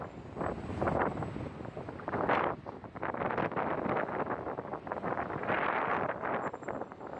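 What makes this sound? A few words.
wind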